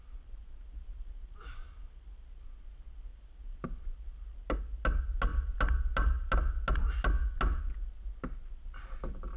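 Claw hammer driving a nail into a two-by-four. There is a single blow about four seconds in, then a quick even run of about nine blows, roughly three a second, lasting about three seconds.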